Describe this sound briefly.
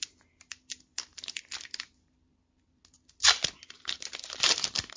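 A foil Pokémon booster pack wrapper being torn open and pulled apart by hand, crinkling in several quick tears.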